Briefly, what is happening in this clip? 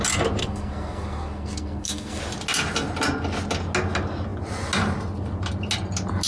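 Socket ratchet wrench clicking as it loosens the bolts on a washer's transmission case.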